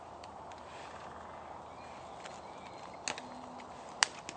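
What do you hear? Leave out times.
Dry dead sticks and twigs snapping and cracking as kindling is gathered by hand: about eight sharp, short snaps at irregular intervals.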